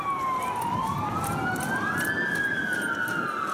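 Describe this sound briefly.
Emergency vehicle siren wailing.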